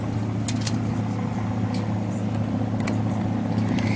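A motor running steadily: a low, even hum with a few light clicks.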